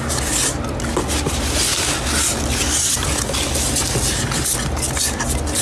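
Polystyrene packing peanuts rustling and crackling against each other and the cardboard box as hands dig through them and lift out a small boxed item, in a run of short, irregular bursts.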